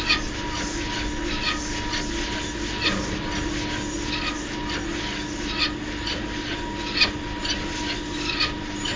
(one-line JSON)
{"title": "Luttons, UK - wind turbine ...", "date": "2017-01-09 08:21:00", "description": "wind turbine ... lavalier mics in a parabolic ...", "latitude": "54.13", "longitude": "-0.55", "altitude": "102", "timezone": "GMT+1"}